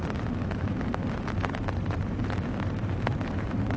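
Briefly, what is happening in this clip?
Waterside ambience: a steady low hum and hiss, dotted with many small irregular clicks and ticks.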